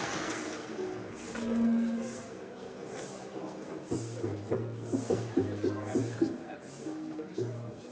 Rahba Kedima, Marrakech, Marokko - market cleanup, Gnawa sound
sounds of the outside market cleanup, only a few people are on the streets of the Mediana. the 12h radio peformance curated by artists Berit Schuck and Julia Tieke reaches its last hour.
(Olympus LS5)